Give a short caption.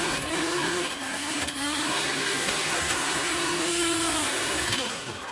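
Toyota Supra drift car doing smoky donuts.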